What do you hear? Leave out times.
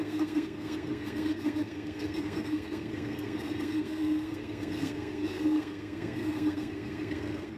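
Wood lathe running with a steady hum while a hand-held turning tool cuts a mahogany spindle, scraping and shaving the wood with irregular scratchy catches.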